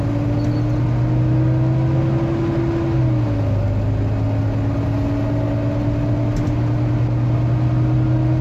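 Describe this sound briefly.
Volvo B9TL double-decker bus's six-cylinder diesel engine and transmission, heard inside the bus while it drives and accelerates: a steady drone whose pitch climbs slowly.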